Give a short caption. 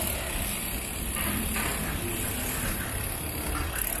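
Wind and road noise from riding a bicycle: a steady low rumble.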